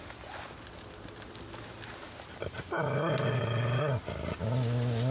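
A dog growling in two long, pitched growls: the first begins about halfway through, and the second starts near the end and runs on.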